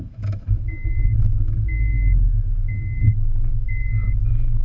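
Car engine running as a low rumble that grows louder about half a second in, after a few knocks, with a short high warning chime beeping about once a second. All of it muffled, heard through a sealed waterproof camera case.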